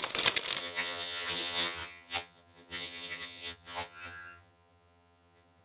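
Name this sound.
plastic bag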